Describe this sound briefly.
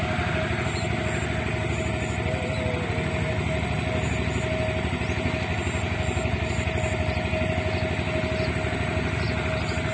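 Steady outdoor drone with a constant high-pitched hum above it.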